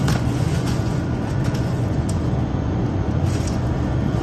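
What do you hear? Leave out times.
Steady hum of refrigerated vending machines running.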